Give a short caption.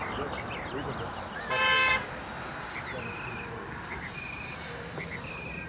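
Outdoor ambience with small birds chirping and giving brief whistled notes now and then.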